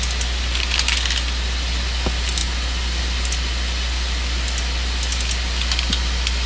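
Scattered light mouse clicks and computer keystrokes, irregular and spread throughout, over a steady low hum.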